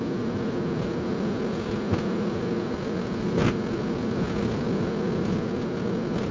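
Road and engine noise of a car driving, heard from inside the car and sped up four times, so it runs as a steady buzzing drone. A couple of short knocks cut through it, the louder one about halfway through.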